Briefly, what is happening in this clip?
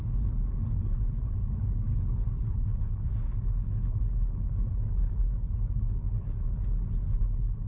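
Road noise inside a moving car's cabin: a steady low rumble of engine and tyres at an even level.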